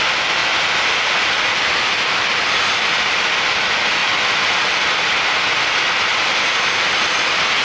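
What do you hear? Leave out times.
Steady rushing noise of engine and airflow inside a Piper Warrior's cabin in descending flight.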